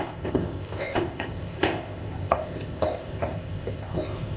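Wooden spatula stirring and scraping a thick spiced urad dal paste as it fries in a hard-anodised Hawkins pressure cooker, with a knock or scrape about two times a second over a light sizzle.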